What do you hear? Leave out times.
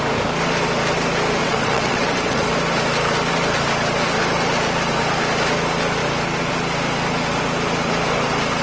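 Ruris Expert 540 snowblower's petrol engine running steadily at idle, being warmed up before an oil change.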